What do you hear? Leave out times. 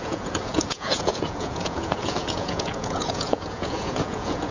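Close-miked eating of raw marinated prawns: biting and chewing at the shells and heads, with a steady run of wet clicks and crackles.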